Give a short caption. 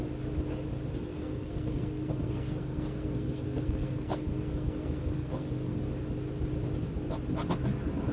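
Flex-nib fountain pen (FPR Himalaya V2, ultra-flex nib) scratching and tapping on sketchbook paper in short, irregular strokes, over a faint steady hum.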